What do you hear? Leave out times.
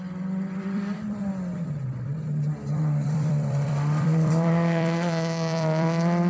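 Rally cars at full attack on a gravel stage, their engines revving hard, rising and dropping through gear changes and lifts, with loose gravel spraying under the tyres. There are three separate passes, each cut off abruptly.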